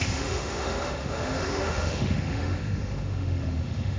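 A motor scooter's small engine accelerating close by, its pitch rising over the first two seconds, over the steady low rumble of car engines running.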